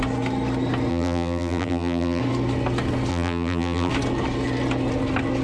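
A fishing boat's engine running with a steady low drone. Scattered light clicks and clatters come from Dungeness crab shells being handled and sorted on the deck table.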